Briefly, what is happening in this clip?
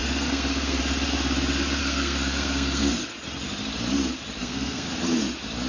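Suzuki GSF600 Bandit's carbureted inline-four engine idling steadily.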